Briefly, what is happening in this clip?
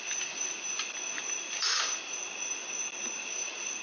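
Cordless drill/driver working through a rubber tread strip into a plastic mower wheel.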